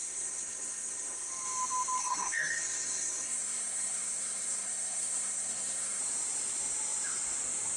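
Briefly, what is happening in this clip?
Steady high-pitched hiss of outdoor ambience, with a few short calls from small animals or birds.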